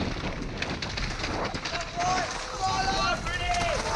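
Wind rushing over a helmet-camera microphone while a downhill mountain bike rattles and clatters at speed over a rough dirt trail. In the second half, three drawn-out shouted calls from voices cut through the wind.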